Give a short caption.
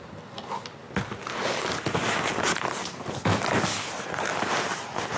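Cardboard and paper wrapping of a rolled leather shipment being handled and pulled open by hand: a few sharp knocks.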